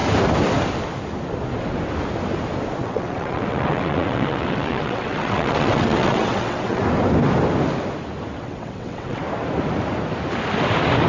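Ocean surf breaking and washing up a sandy, rocky beach, swelling louder three times as successive waves come in.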